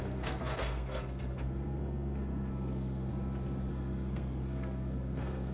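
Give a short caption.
Diesel engine of a compact construction machine running steadily at a constant speed.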